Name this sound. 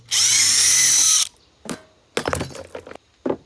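angle grinder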